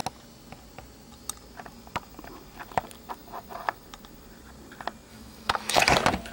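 Small metal parts of a phoroptor's forehead rest mechanism handled by hand: scattered light clicks and taps, then a louder scraping rustle for about a second and a half near the end.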